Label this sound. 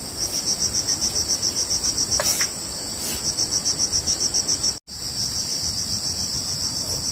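insects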